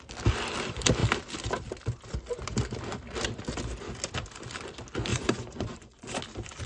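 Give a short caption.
Plastic shrink wrap crinkling and tearing as it is pulled off a metal lunch box tin.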